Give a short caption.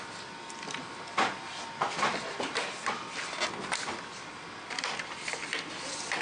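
Thin plastic LED reflector sheet in a Samsung LCD TV backlight being handled and pressed down over the LED lenses: a string of irregular crinkles and sharp clicks.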